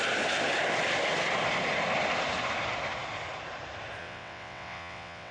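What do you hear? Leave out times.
Landing Delta DC-9-family jetliner's engines, loud and steady as it passes close overhead on final approach.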